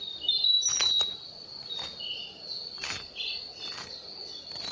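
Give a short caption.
Birds chirping and calling over a steady, high, pulsing insect trill.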